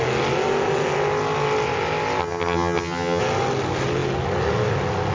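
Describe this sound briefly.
Engines of several full-size demolition derby cars revving together in a loud, continuous din, their pitches rising and falling over one another.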